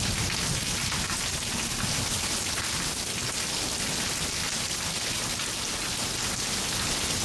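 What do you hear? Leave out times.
Steady rain falling on wet pavement.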